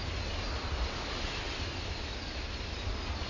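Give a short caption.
A TGV high-speed train passing below, a loud steady rushing with a deep rumble.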